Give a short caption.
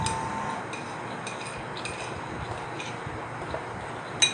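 Red plastic chopsticks clicking and tapping against a white ceramic plate while picking up noodles: a run of light, sharp taps.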